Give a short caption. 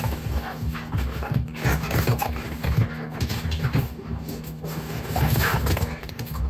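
Jack Russell terrier playing roughly: its hard breathing and growly play noises.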